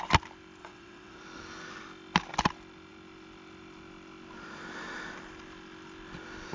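Sharp plastic taps and knocks as a crappie is handled in a clear plastic fish-measuring board: a few right at the start and another two or three about two and a half seconds in, over a faint steady hum.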